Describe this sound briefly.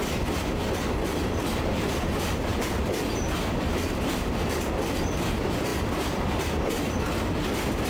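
Seino Railway freight train of Hoki 9500 hopper wagons rolling past close by, a steady loud rumble with the wheels clacking rhythmically over the rail joints.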